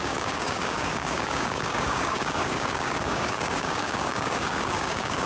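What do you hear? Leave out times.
Steady rain drumming on an umbrella held overhead, a dense even patter.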